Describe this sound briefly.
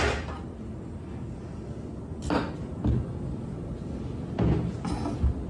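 A large kitchen knife chopping through a raw pumpkin onto a cutting board.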